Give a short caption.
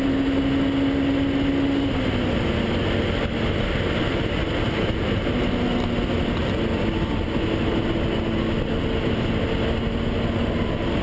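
Honda S2000 AP1's 2.0-litre four-cylinder VTEC engine at high revs, heard from inside the cabin over wind and road noise.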